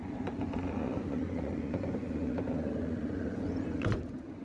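Doosan 3-ton forklift engine idling steadily, with one sharp knock about four seconds in.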